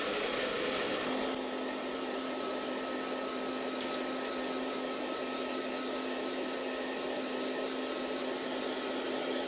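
Hair dryer blowing with a steady rush and hum. It drops suddenly to a quieter level about one and a half seconds in, then runs on evenly.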